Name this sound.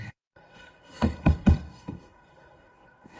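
cardboard box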